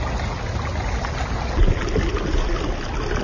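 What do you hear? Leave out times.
Shallow stream trickling among rocks, with a low rumble underneath.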